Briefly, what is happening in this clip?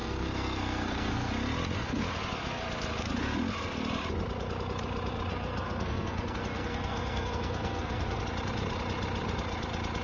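Vehicle engine running with a rapid, even firing pulse, its speed rising and falling a few times.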